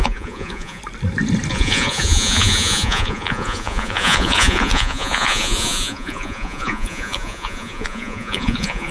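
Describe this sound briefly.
Underwater camera recording of scuba breathing: a few bursts of exhaled regulator bubbles hissing over a steady low rumble of water and handling noise, with some sharp knocks on the camera housing.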